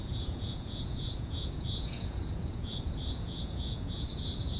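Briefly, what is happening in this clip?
Chorus of Japanese autumn crickets.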